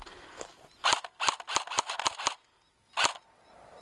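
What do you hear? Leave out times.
Airsoft rifle shots: a quick string of about eight sharp cracks.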